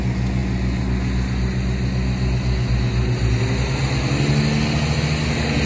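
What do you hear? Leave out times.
Diesel multiple-unit trains passing.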